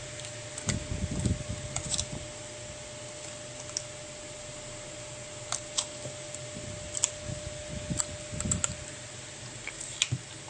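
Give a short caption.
Small scattered clicks and taps of a precision screwdriver and fingers on the metal shield plate of an iPhone 6 Plus display as its tiny side screws are driven in, with a few dull handling bumps. A steady background hum runs underneath.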